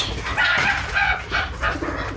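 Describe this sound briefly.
A flock of young chukar partridges calling with soft clucks and short chirps.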